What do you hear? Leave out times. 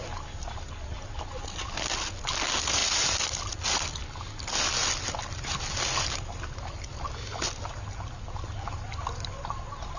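Close-up eating: chewing with crunching, and thin plastic bags crinkling as food is picked out of them, coming in several short bursts.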